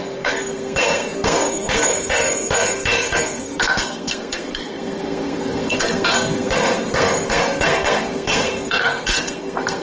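Quick, evenly paced hammer blows, two to three a second, from a farrier's 2 lb hammer working a hot steel horseshoe on the anvil, with a pause of about a second and a half near the middle. A steady tone runs underneath throughout.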